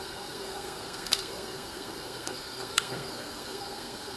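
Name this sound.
hand tool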